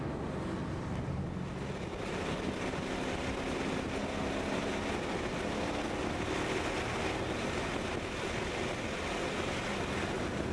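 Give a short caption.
Ford Mustang GT's V8 engine and road noise heard from inside the cabin while driving, the engine note holding steady for stretches and shifting in pitch.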